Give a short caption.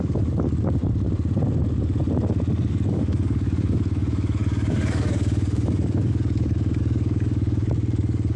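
Motorcycle engine running at a steady speed while riding, a constant low hum.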